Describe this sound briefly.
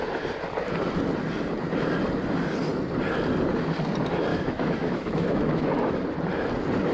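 A fat bike ridden along a forest trail.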